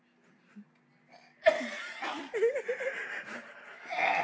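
Men laughing loudly, breaking out suddenly about one and a half seconds in after a quiet start, with wavering, wheezy peals and another loud burst near the end.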